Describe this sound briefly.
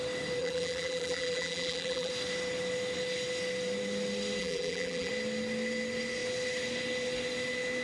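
Airbus A400M Atlas's four Europrop TP400 turboprop engines running on the ground, their eight-bladed propellers turning, a loud steady whine over propeller noise.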